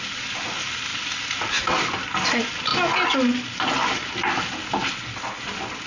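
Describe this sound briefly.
Squid and peppers in a spicy sauce stir-fried in a frying pan: a spatula scrapes and tosses the pieces while the pan sizzles.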